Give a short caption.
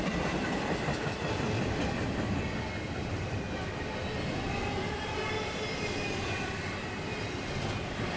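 Freight cars of an intermodal container train rolling past close by: a steady rumble and clatter of steel wheels on rail.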